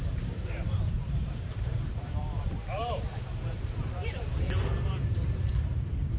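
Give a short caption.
Outdoor ambience: a steady low rumble with faint voices of people talking in the background now and then.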